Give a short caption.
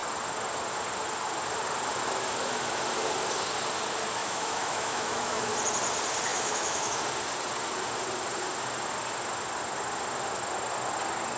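Outdoor ambience: crickets trilling, one steady high-pitched tone, over a soft, even rushing background.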